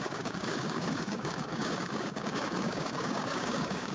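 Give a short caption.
Running noise of a moving passenger train heard from an open coach doorway: steady wheel-on-rail rumble mixed with rushing wind.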